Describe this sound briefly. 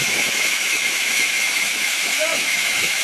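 Large sawmill band saw running through a log as it is fed along the table: a steady high-pitched hiss with a constant whine.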